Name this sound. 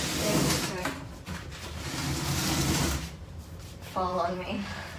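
scrubbing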